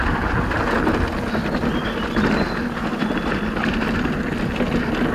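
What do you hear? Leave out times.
Merida eOne-Sixty electric mountain bike riding fast downhill on a gravel trail: a steady rush of tyre and wind noise with frequent small knocks and rattles from the bike over the stones.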